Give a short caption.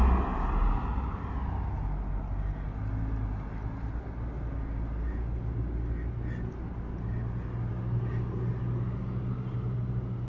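Two motor vehicles passing close by on a road.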